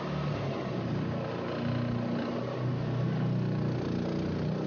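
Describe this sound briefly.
Small outboard motor pushing an aluminum Grumman sport canoe, running steadily with water washing along the hull.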